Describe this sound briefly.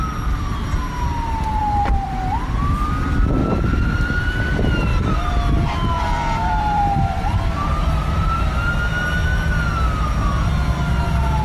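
Emergency vehicle siren in a slow wail.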